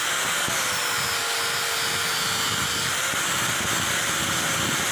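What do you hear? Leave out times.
Angle grinder running with a disc pressed against a steel pliers half held in a vise, its motor pitch wavering as the disc is loaded.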